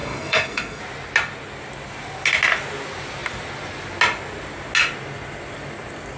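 Metal cake server clinking against the rim of a baking dish while spreading pudding: about eight short, sharp clinks at irregular intervals, three in quick succession near the middle.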